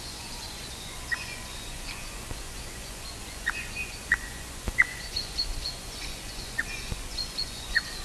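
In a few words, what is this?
woodpecker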